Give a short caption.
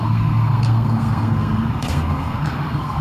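A handful of faint, scattered clicks from a laptop's pointer being clicked, over a low steady hum.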